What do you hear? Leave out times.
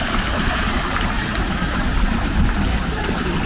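Running water splashing from garden fountains and water channels.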